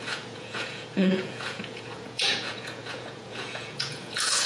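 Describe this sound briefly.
Close-miked eating.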